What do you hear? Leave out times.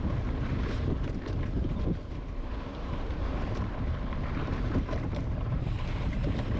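Wind rushing and buffeting on a GoPro's microphone while a mountain bike rides a dirt and gravel trail, with tyre noise and rattling from the bike underneath.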